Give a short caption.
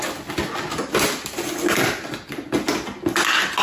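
Cardboard packaging being handled and pried open, as when the cardboard door of an advent-calendar box is opened: a string of irregular clicks, scrapes and rustles.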